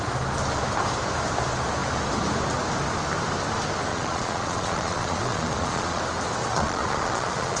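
Steady rain falling on wet pavement, with a single sharp tap about half a second in.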